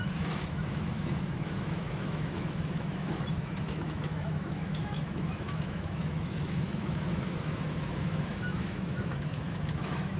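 Industrial sewing machine running with a steady low hum while stitching through a plastic profile sewing template, with scattered light clicks.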